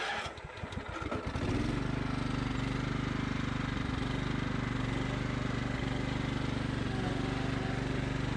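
Craftsman riding lawn mower engine starting: uneven sputtering for about two seconds, then it catches and runs steadily.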